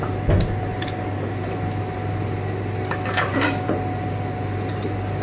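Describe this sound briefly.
Hand blender with a whisk attachment running steadily in a bowl, whipping instant coffee, sugar and hot water into a thick dalgona foam.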